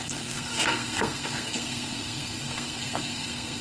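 Kitchen knife cutting an onion, the blade knocking on a wooden cutting board a few times at an uneven pace, with two louder knocks about half a second in.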